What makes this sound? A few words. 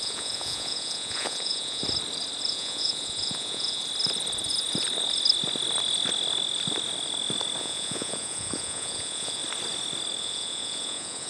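insects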